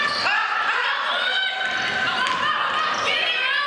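Basketball shoes squeaking again and again on a hardwood gym floor as players cut and stop, short high squeals overlapping throughout.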